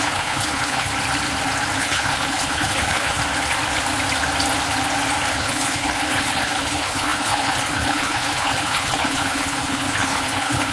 WATRDrip-close-int indoor-pool ASD lib-zoom-H4N-stephan
Sound of an indoor overflowing pool.
indoor, pool, drip